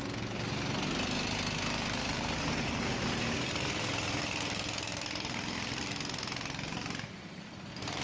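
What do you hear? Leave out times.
Several go-kart engines running close by, idling and revving, their pitch rising and falling as karts pull away one after another.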